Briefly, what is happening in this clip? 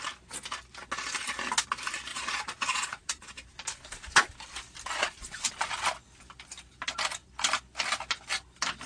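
Meccano metal parts clinking and rattling as they are handled and set down on a table, many small clicks in quick succession.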